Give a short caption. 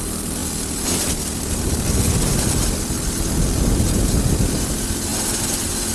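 Racing kart's Briggs & Stratton single-cylinder four-stroke engine running at race speed, heard from on board. Its note rises and falls as the driver accelerates down the straights and lifts for the corners.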